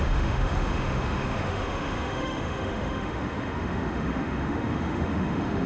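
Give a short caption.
Steady city traffic ambience.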